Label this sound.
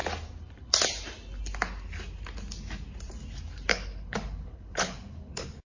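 slime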